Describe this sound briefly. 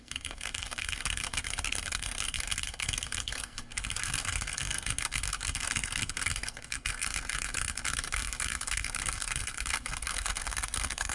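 Typing on a Redragon K641 Pro Shaco aluminum-case 65% mechanical keyboard with Redragon Red switches and double-shot PBT keycaps.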